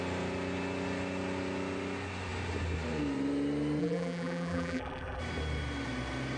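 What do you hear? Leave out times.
Twin-turbocharged Nissan 370Z Nismo's 3.7-litre V6 making a dyno pull.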